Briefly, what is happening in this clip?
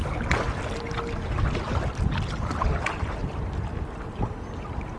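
Kayak paddling on calm water: small irregular splashes and drips from the paddle and water lapping against the hull, with a little wind on the microphone.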